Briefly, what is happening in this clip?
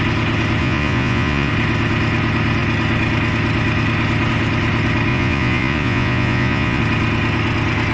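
A diesel engine idling steadily, an even hum that holds the same speed throughout with no revving.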